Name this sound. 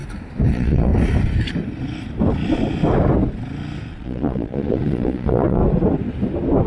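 wind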